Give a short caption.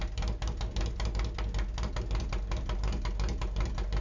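Harley-Davidson 1450 Twin Cam V-twin, fitted with an S&S gear-drive cam kit and an aftermarket carburettor, idling steadily through fishtail exhausts.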